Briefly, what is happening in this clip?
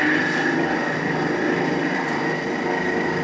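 TRAK 1845RX CNC lathe turning the outside diameter of a metal bar under program: the spindle runs steadily while the tool cuts, with a steady whine from the machine.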